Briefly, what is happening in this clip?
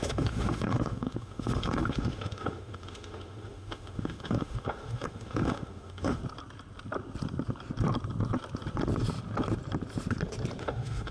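Bicycle rolling over a rough towpath inside a brick tunnel: tyres rumbling with frequent irregular knocks and rattles from the bike as it jolts over bumps.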